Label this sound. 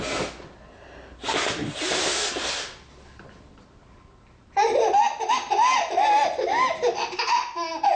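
nose blowing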